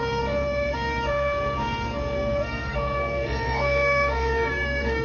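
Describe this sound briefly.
Two-tone emergency siren alternating steadily between a high and a low note, from an airport fire truck responding to a plane crash, with a low rumble underneath.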